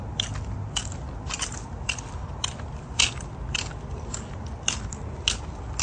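Footsteps on a paved trail, a regular walking pace of about two crisp steps a second, over a steady low rumble on the microphone.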